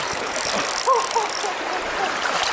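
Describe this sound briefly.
Steady rushing of a river's current over a riffle.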